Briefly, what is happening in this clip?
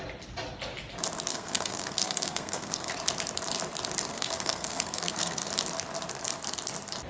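Rainwater falling from the roof and splashing down outside an open door.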